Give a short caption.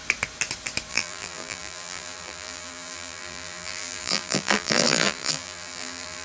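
Scattered faint clicks and taps.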